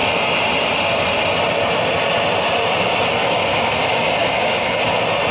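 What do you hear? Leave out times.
Pressure washer spraying a jet of water against a tractor's dual tires: a steady loud hiss with a low mechanical hum.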